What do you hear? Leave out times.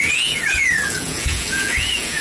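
Whistled glides rising and falling, a few at a time.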